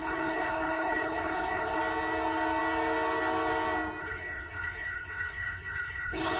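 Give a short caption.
Diesel locomotive's multi-note air horn sounding the grade-crossing signal: long, long, short.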